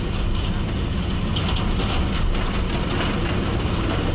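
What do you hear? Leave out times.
Snow-plow truck pushing through a blizzard, heard from a camera mounted outside the cab: a loud, dense rush of wind and blowing snow hitting the microphone over the truck's running.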